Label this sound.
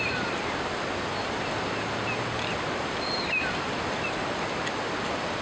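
bird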